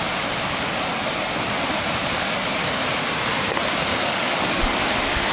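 Dzhuryn waterfall: water pouring over a wide rock ledge in a steady, full rush.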